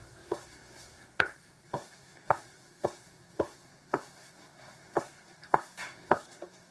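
Large kitchen knife cutting folded, floured noodle dough into strips on a wooden board. The blade knocks the board in a steady rhythm, roughly two strokes a second, about a dozen cuts in all.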